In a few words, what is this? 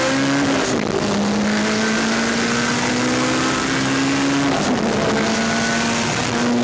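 car engine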